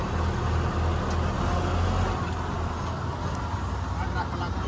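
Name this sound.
combine harvester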